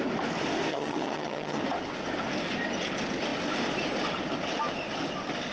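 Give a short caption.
British Rail Class 56 diesel locomotive, with its Ruston-Paxman V16 engine, running past at the head of a freight of tank wagons.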